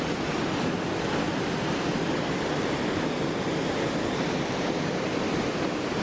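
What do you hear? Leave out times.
Small mountain-stream waterfall pouring into a rocky plunge pool, with the stream rushing over rocks: a steady, loud, unbroken rush of water.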